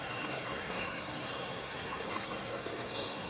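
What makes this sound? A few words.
bird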